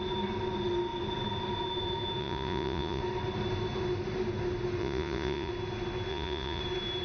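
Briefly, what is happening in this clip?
Freight train wheels squealing against the rails as the cars grind around a tight curve: several steady high tones that waver slightly, over the low rumble of the rolling train.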